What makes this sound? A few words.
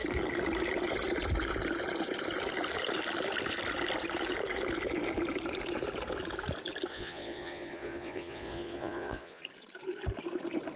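river water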